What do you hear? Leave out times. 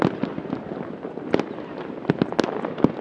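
Fireworks display: a steady din of crackling and rumbling from aerial shells.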